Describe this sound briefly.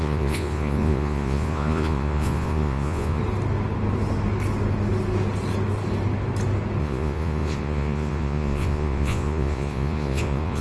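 Close-up chewing of crusty sesame-topped Turkish bread, with many scattered short crackly clicks from the crust and mouth, over a steady low hum.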